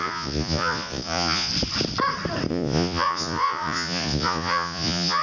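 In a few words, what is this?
dog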